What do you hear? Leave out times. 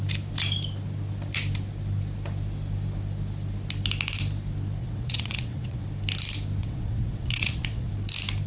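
Skil ratcheting screwdriver's ratchet clicking as its shaft is turned back and forth by hand.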